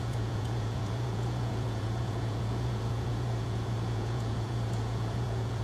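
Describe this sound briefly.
Engine of a truck-mounted crane rig running at a steady idle: an even low drone that does not change.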